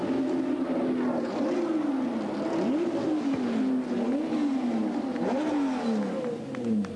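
BMW M1 Procar straight-six racing engines revving as the cars come past, their note rising and falling again and again as the throttle is opened and closed. Near the end one engine's note falls away.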